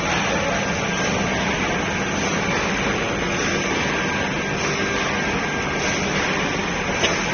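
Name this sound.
laminating machine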